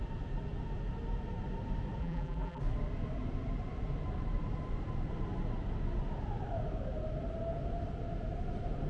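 Guangzhou Metro Line 18 train running through its underground tunnel, heard inside the car: a steady rumble with a high electric whine that slides down in pitch about six and a half seconds in and then holds steady.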